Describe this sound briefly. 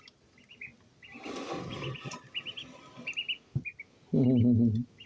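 A duckling peeping over and over in short, high chirps as it feeds.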